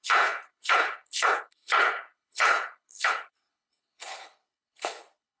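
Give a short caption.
Chef's knife slicing through a cabbage wedge onto a wooden cutting board.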